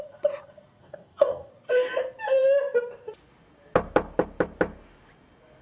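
A woman sobbing and wailing in short broken bursts, then, about four seconds in, five quick knocks on a wooden front door.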